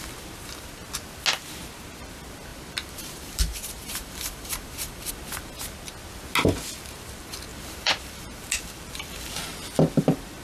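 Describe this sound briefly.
Scattered sharp clicks and light taps of a screwdriver and small metal parts of a chainsaw's Tillotson carburetor being handled, as the cover screws are undone and the diaphragm cover lifted off the body.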